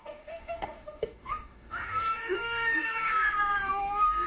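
A domestic cat calling: a few short meows, then one long drawn-out yowl beginning about one and a half seconds in.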